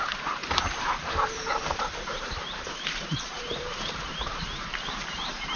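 A dog panting as it walks the trail. Through the second half, a rapid series of high chirps from the forest repeats about three times a second.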